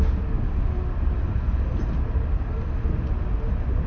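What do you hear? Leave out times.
Shinkansen bullet train running at speed, a steady low rumble of wheels on rail heard from inside the carriage.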